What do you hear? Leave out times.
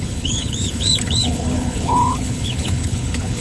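Week-old turkey poults peeping.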